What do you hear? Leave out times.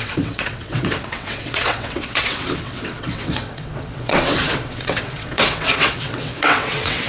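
A cordless drill driving screws.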